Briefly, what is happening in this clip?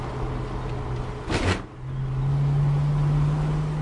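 Car engine and road noise heard from inside the cabin, a steady drone that sags slightly.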